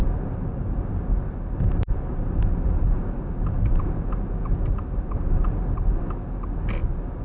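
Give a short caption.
Car driving along a road: a steady low rumble of tyres and engine, with a few faint clicks.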